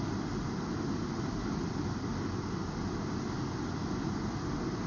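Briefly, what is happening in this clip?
Strong flow of water rushing through an underground drain shaft, heard from its opening as a loud, steady rush.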